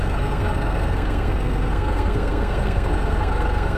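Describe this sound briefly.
The Tata 407 minibus's engine idling steadily, a low even rumble heard from inside the coach cabin.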